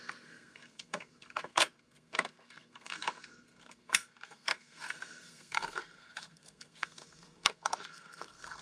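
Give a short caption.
Hands handling a telephone cord and plastic ties while fastening the cord in place.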